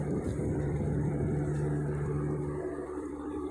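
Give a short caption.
Steady low drone of a boat engine running.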